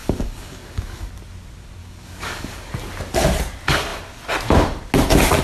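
Rustling and scraping of cardboard and wood as a heavy cardboard-wrapped pack of wooden gunwale strips is shifted, with a sharp knock near the end. The first couple of seconds are nearly quiet.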